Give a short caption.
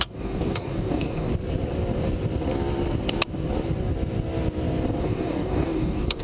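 Off-road motorcycle engine running hard, its pitch rising and falling with the throttle. There are several sharp knocks, with brief dips in the engine sound.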